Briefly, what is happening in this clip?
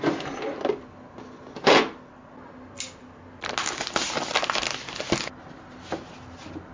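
A package of acoustic foam panels being handled and unpacked by hand: irregular thunks, knocks and crinkling of packaging.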